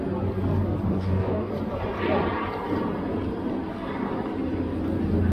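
Town street ambience: a steady engine hum from motor traffic, with the indistinct voices of passers-by.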